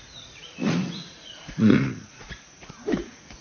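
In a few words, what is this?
animal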